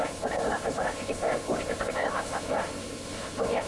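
A woman speaking over a steady background hiss.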